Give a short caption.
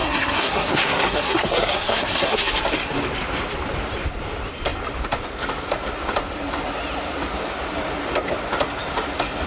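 Andrew Barclay 0-4-0 saddle-tank steam locomotive approaching and passing under steam with its coaches, exhaust chuffing continuously.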